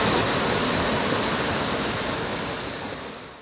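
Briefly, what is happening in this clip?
Steady outdoor rushing noise, like water or wind.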